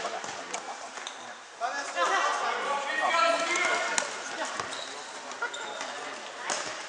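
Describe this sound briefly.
Futsal game in a sports hall: the ball is kicked and bounces on the hall floor again and again, among loud, indistinct shouts from players and spectators that come in bursts several times.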